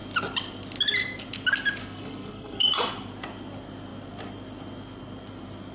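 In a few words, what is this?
monkey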